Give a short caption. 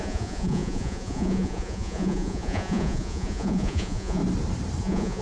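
BR Standard Class 2MT 2-6-0 steam locomotive 78022 working hard up a gradient, heard from the leading carriage.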